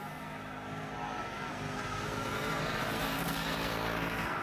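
A motor vehicle passing close by, its engine growing louder to a peak about three and a half seconds in and then fading away.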